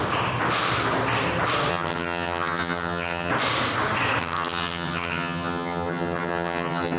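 Table tennis ball being hit back and forth in a doubles rally, sharp clicks of paddle and table bounces at about two a second. A short high squeak near the end.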